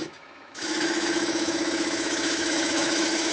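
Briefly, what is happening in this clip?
A power tool started in three short bursts.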